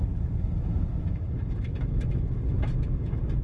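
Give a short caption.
Driving noise heard from inside an SUV's cabin: a steady low rumble of tyres and engine, with a few sharp ticks.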